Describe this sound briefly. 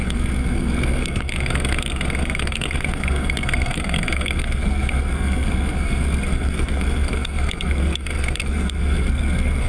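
Steady wind rush and buffeting on the microphone of a camera mounted on a Honda Gold Wing GL1500 motorcycle at road speed, with engine and road noise underneath and frequent small crackles.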